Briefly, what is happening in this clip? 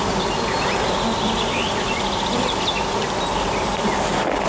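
A swarm of midges buzzing around the microphone in a steady hum, with single insects passing close now and then. A few sharp knocks cut through.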